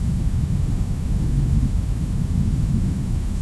More sounds of birds, insects and cars, heard at the entrance to Grass Lake Sanctuary. The mixture here of natural and human-made vehicle sounds became a theme on this visit to GLS. The closeness of the everyday mechanical world highlights the need to preserve nature sanctuaries like GLS.
WLD, phonography, Grass Lake Sanctuary
Manchester, Michigan USA